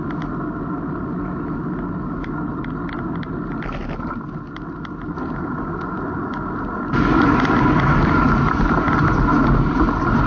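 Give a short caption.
Wind rushing over a bicycle-mounted camera's microphone, with the tyres running on the road and scattered rattling clicks from the bike.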